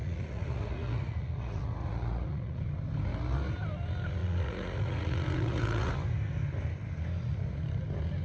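Motorcycle engines revving and accelerating as riders make practice runs, the engine pitch rising several times in the middle of the stretch, over a steady low rumble.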